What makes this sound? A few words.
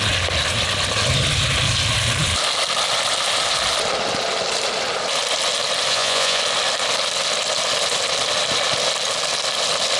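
frying meat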